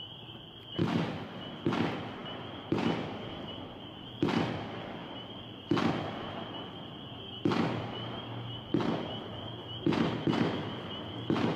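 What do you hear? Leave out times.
Lidu 'Big Eight' 25-shot 1.3G fireworks cake firing.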